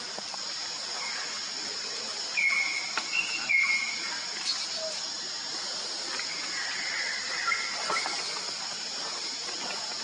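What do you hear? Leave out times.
Steady high drone of insects, with a few short, high squeaky calls over it.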